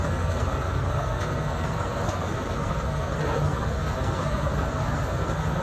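Steady low mechanical hum over a constant hiss, with no distinct calls standing out.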